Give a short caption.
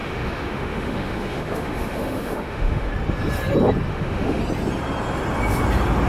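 City street traffic going by, with wind buffeting the microphone.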